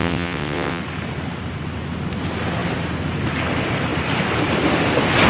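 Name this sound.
ocean waves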